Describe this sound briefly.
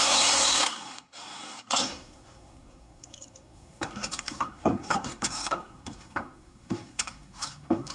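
Cordless power wrench running in short bursts on the steering rack's mounting bolts.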